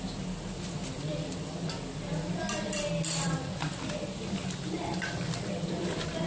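Light ticks and taps of a knife and hands against a steel mixing bowl as green chillies are sliced over it and marinating raw chicken is mixed by hand. A sharp metallic clink comes about three seconds in.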